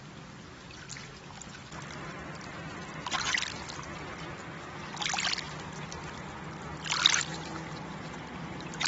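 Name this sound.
lapping water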